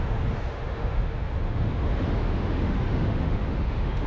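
Wind buffeting the microphone in a loud, uneven low rumble, over the steady wash of surf breaking on the beach.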